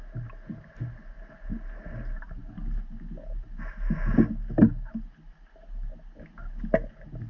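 Muffled underwater sound through a waterproof camera housing: low rumbling water movement with scattered soft knocks and thuds, loudest in a cluster about four seconds in.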